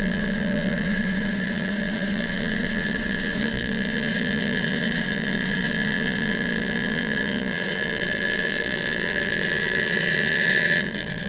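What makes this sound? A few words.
race car engine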